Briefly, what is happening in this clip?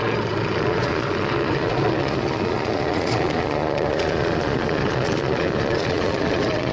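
Farm tractor engine running steadily close by.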